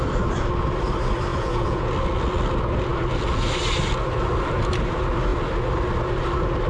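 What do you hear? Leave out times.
Steady wind rush over a bike-mounted GoPro microphone on a road bike at race speed, with the hum of the tyres and drivetrain underneath.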